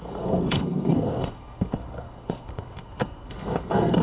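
Box cutter slicing through a cardboard case, a rough scraping cut with small clicks in two strokes, one about a second in and a louder one near the end.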